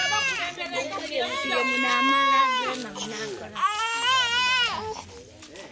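A person crying out in long, high-pitched wails, three in a row, the last one wavering. Low voices talk underneath.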